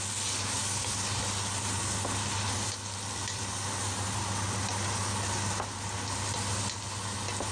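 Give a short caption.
Bitter melon and egg sizzling in a pot while a wooden spatula stirs them, with scattered scrapes and knocks against the pot. A steady low hum runs underneath.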